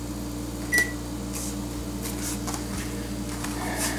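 Steady electrical hum with a level low tone, with one sharp metal clink about a second in and a few faint clicks later, as of a metal utensil against an aluminium baking pan.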